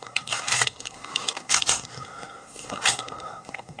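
Light metallic clicks of .45 ACP cartridges being handled and pressed into the De Lisle carbine's magazine, with two sharper clicks in quick succession a little before two seconds in and another about three seconds in.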